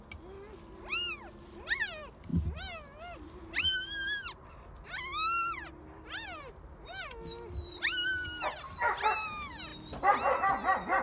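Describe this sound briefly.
Day-old German Shepherd puppies crying: a string of short, high, rising-and-falling squeals, one after another.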